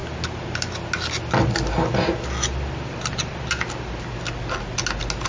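Light metallic clicks and scrapes of a 90-degree seal pick working inside an aluminium automatic-transmission valve body to pull out the converter valve, with a sharper click about a second in. A steady low hum runs underneath.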